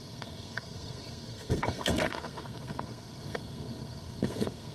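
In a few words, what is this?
hand tools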